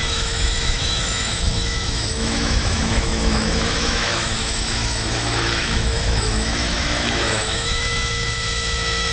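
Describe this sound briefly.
Electric 450-size radio-controlled helicopter (Chaos 450 Pro) in flight: its motor and rotor whine rises and falls in pitch as it manoeuvres, over a steady low rumble.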